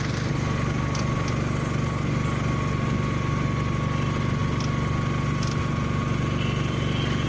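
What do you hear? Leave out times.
An engine running steadily at an even pitch.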